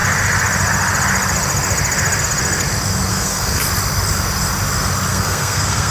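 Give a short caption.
Evening chorus of crickets and other insects: a steady, fast, high trilling that runs on without a break, faint, over a low steady rumble.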